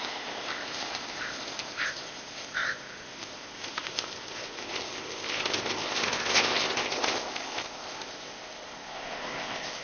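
Autumn leaves rustling in the wind, swelling into a louder crackling rush about six seconds in, then dying away. A few short high chirps in the first three seconds.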